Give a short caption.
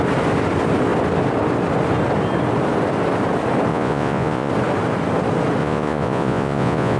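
Steady rush of water and wind from a chase boat under way on a lake, with the boat's engine droning faintly underneath.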